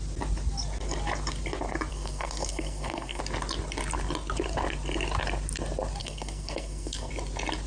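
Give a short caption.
Close-miked biting and chewing of soft sauce-dipped cookies: wet mouth sounds with many irregular sharp clicks and smacks.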